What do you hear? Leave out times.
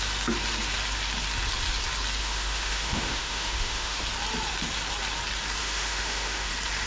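Chicken and shredded vegetables sizzling steadily in a non-stick wok as they are stirred and tossed with a spatula, with a few short scrapes and taps of the spatula against the pan.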